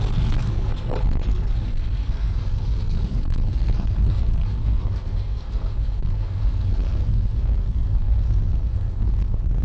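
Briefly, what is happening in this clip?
Steady low rumble of a car driving, engine and road noise heard from inside the cabin through the dashcam's microphone.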